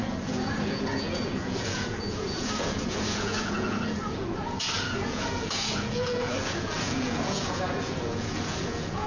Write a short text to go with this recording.
Saturday afternoon in the supermarket